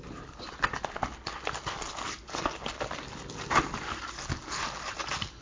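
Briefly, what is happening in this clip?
Plastic wrapping and foil trading-card packs crinkling and crackling as a card box is opened and its packs are handled.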